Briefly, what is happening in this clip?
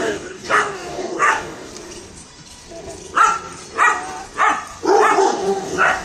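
A dog barking over and over.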